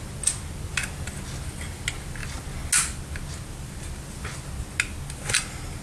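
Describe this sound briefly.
Sharp clicks and taps of small hard parts of an OTF knife being handled as its slide button is fitted back onto the handle.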